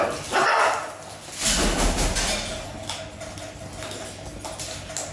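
A dog gives a short bark about half a second in, followed by a second or so of rustling, scuffling noise.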